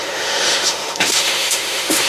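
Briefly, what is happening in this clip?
A few light clicks and knocks from things being handled.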